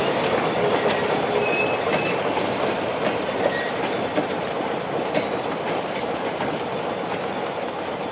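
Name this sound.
freight train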